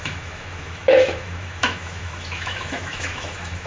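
Water being stirred into beef and spices in an aluminium pressure cooker: a sharp knock of a utensil against the pot about a second in, a lighter knock shortly after, then scraping and sloshing.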